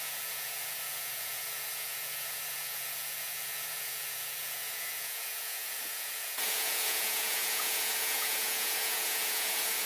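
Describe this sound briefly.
DeWalt band saw cutting through a thin-walled stainless steel elbow: a steady whir of the blade and motor with a faint steady hum.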